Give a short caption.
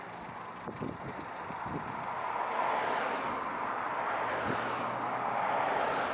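Wind and road noise rushing in through an open car window while driving, a steady rush that swells and fades a few times as traffic goes by, with a low engine hum underneath.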